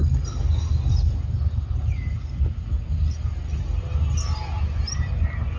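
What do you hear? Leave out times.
Outdoor ambience of scattered bird chirps over a steady low rumble.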